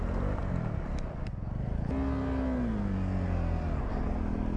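KTM 390 Adventure's single-cylinder engine running under load on a muddy off-road track. The revs swing, and about two seconds in the pitch falls away as the throttle is eased. A couple of short sharp knocks come just after a second in.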